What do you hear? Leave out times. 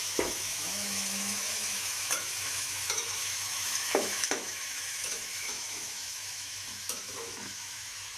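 Raw chicken pieces frying in a hot aluminium pot of oil with sautéed onion, garlic and chili.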